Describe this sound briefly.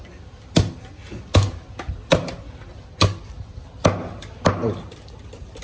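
Heavy cleaver chopping through a crocodile tail, scaly skin and backbone, into steaks on a wooden chopping block.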